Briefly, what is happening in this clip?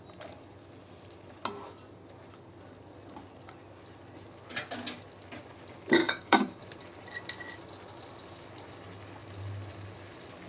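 Bean sprouts and tofu stir-frying in a granite-coated wok: a steady low sizzle with scattered sharp clicks and knocks of a utensil against the pan.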